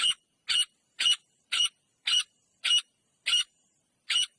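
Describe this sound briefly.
Male grey francolin (titar) calling.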